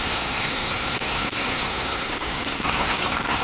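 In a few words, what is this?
scuba bubbles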